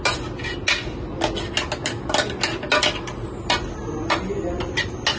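Metal spoon scraping and knocking inside a stainless steel mixer-grinder jar while scooping out thick ground chutney: a string of irregular clicks and short scrapes, a dozen or more.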